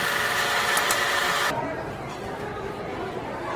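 A loud, steady hiss with several steady whistling tones in it, cut off suddenly just under one and a half seconds in, followed by crowd chatter and voices.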